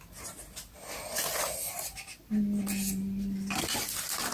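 Paper and plastic packaging rustling and crinkling as it is handled, with a short hummed note, a steady low 'mmm' of about a second, just past halfway, and a sharp crinkle near the end that is the loudest moment.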